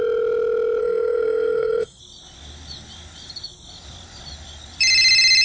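A steady telephone line tone for about two seconds, the tone a caller hears while the other phone rings, then faint insect chirping. About four and a half seconds in, a loud, rapidly trilling phone ringtone starts.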